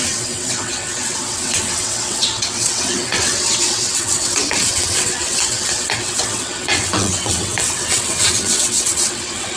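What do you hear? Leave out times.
A wooden spatula stirring and scraping a chicken stew in a metal pan, with scattered light knocks of the spatula against the pan over a faint steady hiss.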